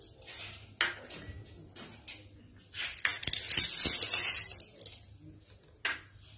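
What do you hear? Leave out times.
Small beads poured from glass bowls clattering onto a wooden tabletop.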